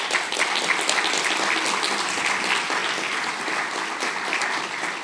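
A large audience applauding: dense, steady clapping that fades near the end.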